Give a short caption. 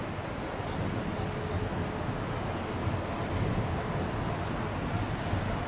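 Boeing 777-300 airliner's jet engines running as it rolls past, a steady low rumble mixed with wind noise on the microphone.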